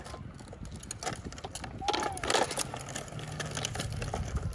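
Plastic wheels of toddlers' ride-on trikes rumbling over a concrete sidewalk, with scattered clicks. A single sharp knock about halfway through is the loudest sound, just after a short high voice.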